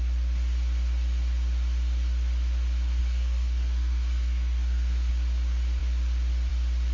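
Steady low electrical hum with a few fainter higher tones over a light hiss, unchanging throughout; no distinct prying or tool sounds stand out.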